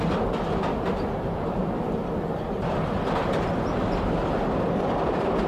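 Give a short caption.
Train running along the rails.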